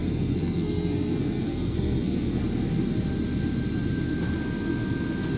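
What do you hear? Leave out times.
Steady cabin noise inside a jet airliner in flight: a continuous low rumble of engines and rushing air, with faint steady whining tones above it.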